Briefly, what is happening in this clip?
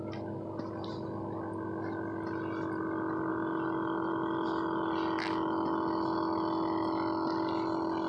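Small battery-powered aerator pump on a cooler bait livewell, running with a steady hum.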